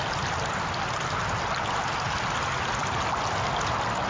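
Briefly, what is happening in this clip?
Small rocky stream flowing steadily over stones: an even, unbroken wash of running water.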